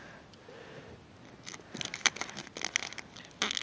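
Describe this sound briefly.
Adhesive deer kill tag crinkling and its backing peeling as it is wrapped around the antler by hand.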